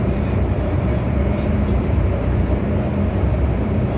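MTR M-Train running, heard from inside the car: a steady rumble of wheels on rail with a low hum underneath.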